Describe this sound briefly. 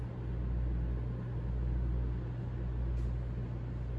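Steady low hum and rumble inside a 500 Series Shinkansen passenger car.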